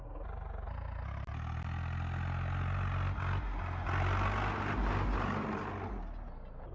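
Tractor's diesel engine pulling hard through sand, coming closer and passing close by: it grows louder to a peak about four and a half seconds in, then fades as it moves away.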